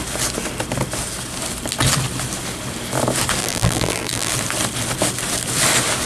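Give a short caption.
Nylon webbing of a MOLLE chest rig rustling and scraping as a plastic attachment clip is worked into its loops by hand, with several sharp clicks of plastic.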